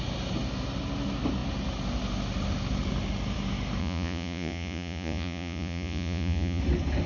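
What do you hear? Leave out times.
Diesel engine of a JCB backhoe loader running steadily under working load.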